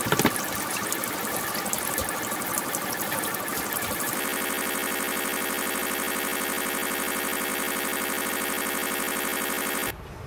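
Tap water running from a kitchen faucet into a sink and splashing over a wet tie-dyed shirt, with fabric being handled at first. About four seconds in it settles into a steady stream with a humming tone, which drops away shortly before the end.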